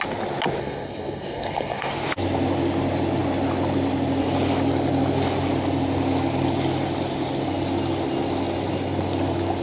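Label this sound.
boat engine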